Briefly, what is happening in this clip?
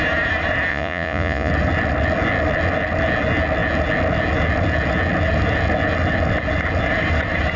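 Steady wind rushing and buffeting over a GoPro camera's microphone as a bicycle speeds downhill, with a deep rumble under road and tyre noise.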